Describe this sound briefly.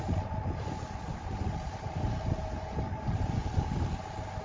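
A homemade belt-driven wood lathe running steadily, its electric motor humming, while sandpaper held by hand hisses against the spinning wooden dish. The hiss breaks off briefly now and then.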